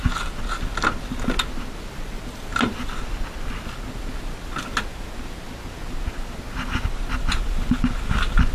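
Footsteps in snow and the door of a snow-covered truck being unlatched and opened, with a sharp click about two and a half seconds in. Then scraping and rustling as someone climbs into the cab.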